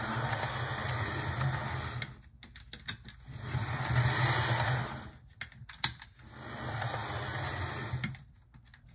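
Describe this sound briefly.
HO-scale model diesel locomotive, a Gutzold Deutsche Reichsbahn V 200, running on sectional track with a hollow roadbed: its small motor and wheels whir, swelling and fading several times as it runs back and forth.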